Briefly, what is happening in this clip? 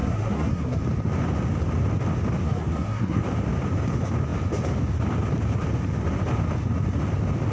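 Suburban electric train running steadily at speed, heard from its open door: a loud, even rumble of the wheels on the track with a thin, steady high whine throughout.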